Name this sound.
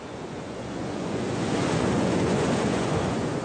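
ocean waves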